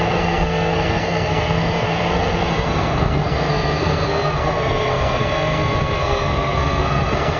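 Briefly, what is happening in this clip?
Multirotor drone's motors and propellers heard from its onboard camera: a steady high whine that wavers slightly in pitch, over a low rushing rumble.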